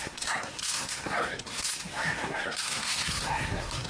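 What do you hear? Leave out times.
Belgian Malinois on a bite at a decoy's bite suit, with repeated irregular sharp slaps and rattles from the decoy's split-cane stick and the scuffling of the struggle, mixed with short dog vocalisations.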